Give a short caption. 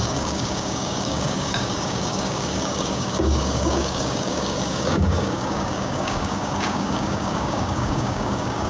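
A chicken, vegetable and ramen noodle stir-fry frying in a stainless steel pot as it is stirred and tossed with a metal utensil. A steady frying sound runs under occasional sharp clinks and scrapes of the utensil against the pot.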